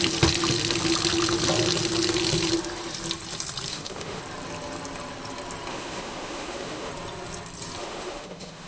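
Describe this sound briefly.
Water from a sink tap running into a drinking glass as it fills.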